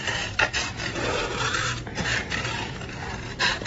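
Scissors snipping through cardstock while fussy cutting around a stamped image: several sharp snips with the paper rustling and scraping between them.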